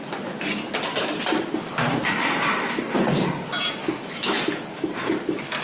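Dry-erase marker writing on a whiteboard, with short strokes and a brief squeak, amid scattered small clicks and knocks in a classroom.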